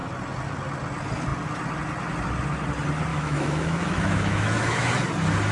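Farm tractor diesel engine running under load and building revs, getting louder from about halfway through as it pulls against a tow cable.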